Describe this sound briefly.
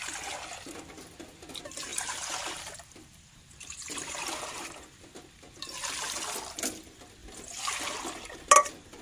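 Water poured back and forth between a dark nonstick saucepan and a stainless steel saucepan.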